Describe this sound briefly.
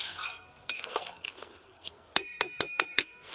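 Chicken curry sizzling in a metal kadai just after a little water has been added, with a spatula scraping and knocking against the pan.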